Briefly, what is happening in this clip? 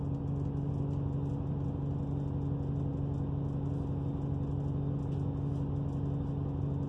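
A NABI 45C-LFW articulated transit bus running, heard from inside the passenger cabin. Its Cummins Westport ISL G natural-gas engine makes a steady low drone whose pitch does not change.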